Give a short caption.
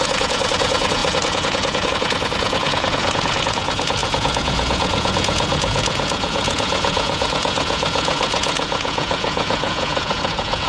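Märklin 4122/11 vertical live-steam toy engine running.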